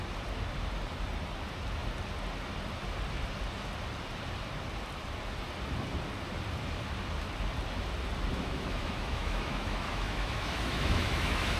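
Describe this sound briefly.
Steady rain falling in a storm, with wind rumbling on the microphone.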